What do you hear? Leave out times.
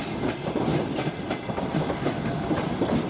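Passenger train coaches rolling past, with a continuous rumble and wheels clicking over the rail joints.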